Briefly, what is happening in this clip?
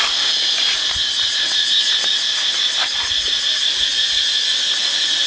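Steady high-pitched drone of an insect chorus.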